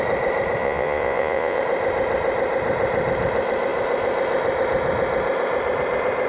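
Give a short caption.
A radio-controlled Liebherr 741 model bulldozer running with a steady engine-like drone.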